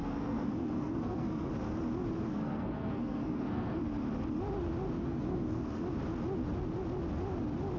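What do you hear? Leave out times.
Racing hydroplane's engine running hard at speed, heard from on board over heavy wind and water rush. The engine note holds steady with a slight warble.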